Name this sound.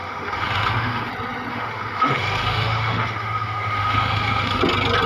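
tractor engine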